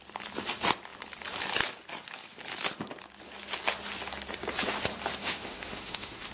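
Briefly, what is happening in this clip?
Plastic packing tape wrapping being torn and peeled off a cardboard box by hand, crinkling and crackling without a break.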